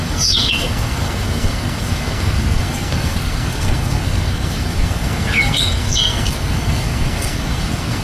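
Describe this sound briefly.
Birds singing in steady rain.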